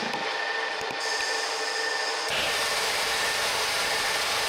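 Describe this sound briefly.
A CastoDyn powder flame-spray torch spraying metal onto a motorcycle crankshaft half turning in a metal lathe.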